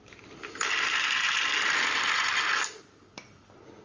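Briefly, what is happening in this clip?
Clicks, snaps and knocks of a Bauer C 1 Super 8 cine camera being handled, its film door shut and switches worked.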